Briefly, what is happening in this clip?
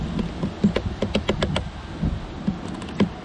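A run of irregular sharp clicks and taps over a low rumble.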